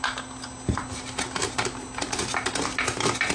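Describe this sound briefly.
Irregular small clicks, taps and short scrapes of a screwdriver working screws inside a white plastic security-camera housing, with the plastic shell knocking and creaking as it is turned in the hand.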